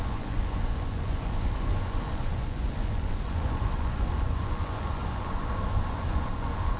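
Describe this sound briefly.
Road and engine noise inside the cabin of a Ford van at highway speed: a steady deep rumble with a faint steady whine over it.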